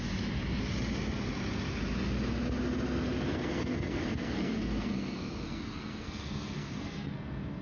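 Double-decker bus pulling away and driving past, its engine getting louder as it draws close and easing off as it moves away, with a few clicks as it passes nearest. Its tyres hiss on the wet road.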